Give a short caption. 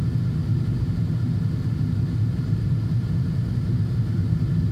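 Steady low rumble inside the cabin of a Boeing 777-200ER on approach: its General Electric GE90 engines and airflow heard from a window seat, with a few faint steady tones above the rumble.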